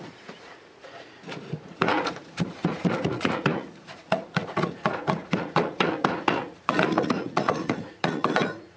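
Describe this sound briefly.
Wooden molding flask knocked and rattled against the wooden slats of a shakeout tub to break a fresh casting out of its sand mold: bursts of rapid wooden knocks with scraping and loose sand falling, in several spells separated by short pauses.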